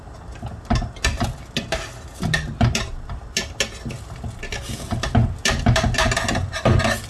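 Slotted metal spatula tapping and scraping against a metal frying pan as pancakes are slid and turned: a run of irregular clicks and knocks, the loudest about six and a half seconds in.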